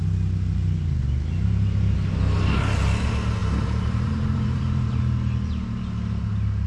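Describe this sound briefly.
Royal Enfield Super Meteor 650's parallel-twin running through a Rhino Racing aftermarket exhaust as the bike accelerates through the gears toward and past.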